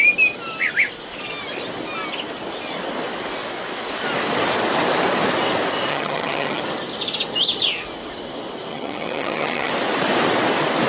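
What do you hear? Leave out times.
Ocean surf on the shore.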